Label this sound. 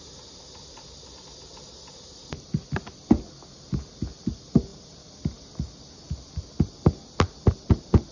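hand slaps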